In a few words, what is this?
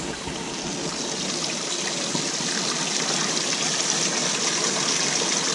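rain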